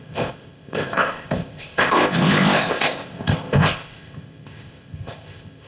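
Kitchen utensils clinking and scraping against a pot and dishes as soup is served, with a louder clatter lasting about a second from about two seconds in.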